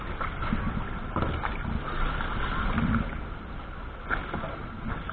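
Kayak paddle strokes dipping and splashing in the water beside a plastic sit-on-top kayak, over a constant low rumble.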